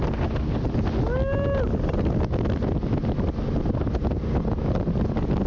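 Bratt jet boat running at speed on the river, its engine and water rush heavily buffeted by wind on the microphone, with a brief shout about one and a half seconds in.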